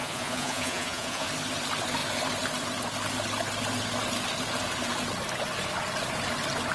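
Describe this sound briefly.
Muddy water swirling and draining steadily down a whirlpool hole, with a faint steady hum underneath.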